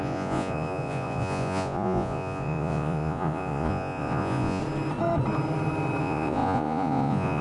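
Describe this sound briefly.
Printrbot Simple Metal 3D printer printing.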